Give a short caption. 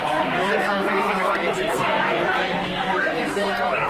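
Indistinct chatter of many voices talking at once around a dinner table, with no single voice standing out.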